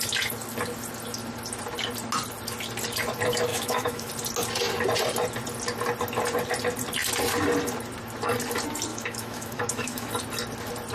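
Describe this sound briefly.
Kitchen tap running into a stainless steel sink as raw chicken and a knife are rinsed under the stream, with splashing and scattered knocks from the handling.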